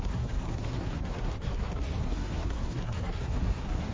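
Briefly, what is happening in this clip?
Wind rushing and buffeting over a camera microphone on a BMW R1200GS Adventure motorcycle riding at road speed.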